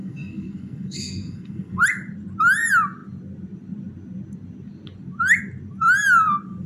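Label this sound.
squeaky toy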